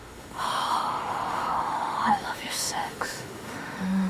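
A woman's soft, breathy whispering: a breathy sound lasting about two seconds, then a short whispered phrase.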